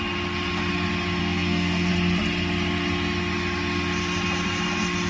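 EZ-B servo slowly turning the 3D-printed plastic gear train of a Drupp robot neck, a low steady hum that runs smoothly without snagging.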